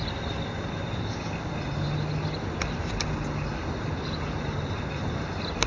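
Steady outdoor background noise with a low hum that comes and goes, a few faint high chirps, and three sharp clicks, the loudest near the end.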